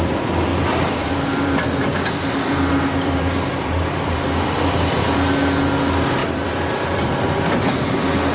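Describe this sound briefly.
Hydraulic forging press and rail-bound forging manipulator working a hot billet, with a steady low hum from the hydraulic drives.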